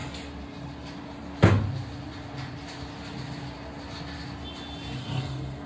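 A short knock, then about a second and a half later a louder clunk as a stainless steel pot is set down on a wooden worktable, over a steady low hum.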